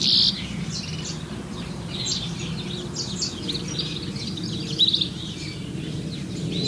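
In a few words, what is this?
goldfinch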